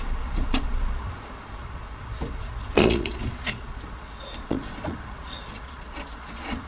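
Light clinks and clicks of a power steering return pipe and hose being handled and fitted, with one sharp metallic clink about three seconds in and a few softer taps after it.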